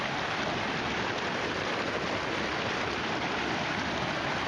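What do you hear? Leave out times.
Stream water rushing and splashing over rocks in small cascades, a steady, unbroken rush of white water.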